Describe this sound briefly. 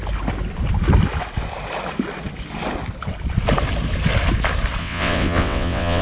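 Muddy water splashing and sloshing as hands grope through a shallow pond.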